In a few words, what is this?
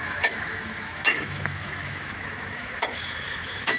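sledgehammer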